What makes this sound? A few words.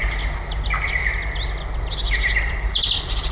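songbird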